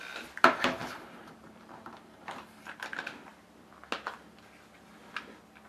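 Small plastic clamshell case of a miniature Scrabble game being handled and pried open with the fingers: scattered sharp plastic clicks and snaps, the loudest a little over half a second in, with faint handling noise between them.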